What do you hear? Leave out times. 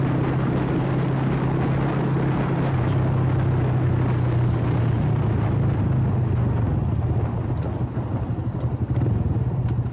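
Honda Monkey 125's air-cooled single-cylinder four-stroke engine running steadily under way.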